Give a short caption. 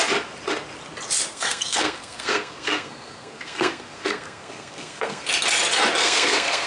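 Crushed ice being chewed: crisp crunches, at times single and at times in long close runs. A plastic spoon scrapes and taps in the cup between mouthfuls.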